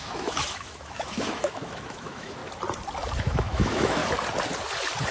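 Sea water splashing and sloshing around dogs swimming close to the microphone, with a low rumble on the microphone that grows stronger about three seconds in.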